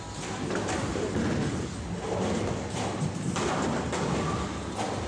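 Tenpin bowling balls crashing into pins: a heavy impact about a second in, a clatter of pins a couple of seconds later, and another loud thump near the end, over the steady din of the hall.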